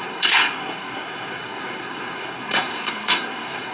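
A few sharp clicks of metal being handled at a TIG welding table: one about half a second in, then three in quick succession near three seconds, over a steady background hiss.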